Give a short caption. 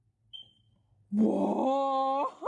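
A young woman's wordless excited cries of delight.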